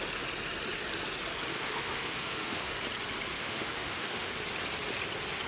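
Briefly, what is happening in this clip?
Steady rush of water pouring and splashing into a shallow tank crowded with catfish fry, with a few brief splashes or knocks.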